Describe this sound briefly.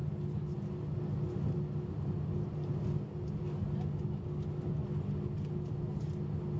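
Steady low drone inside the cabin of a British Airways Airbus A320-232 as it is pushed back from the gate, with a constant hum and no sudden events.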